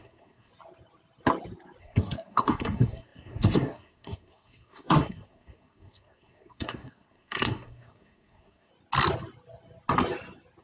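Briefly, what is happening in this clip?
Typing on a computer keyboard in short, irregular bursts of keystrokes, with mouse clicks between them.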